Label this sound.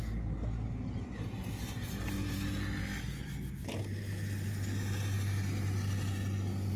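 engine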